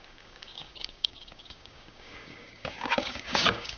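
Cardboard shipping box being opened by hand, its flaps and packing rustling loudly from about three seconds in, after a few faint clicks and scuffs.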